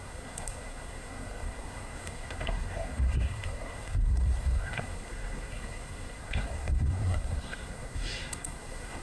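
Scattered computer mouse clicks and keyboard taps, with a few dull thumps that are the loudest sounds, about a third of the way in, near the middle and again about three quarters of the way through.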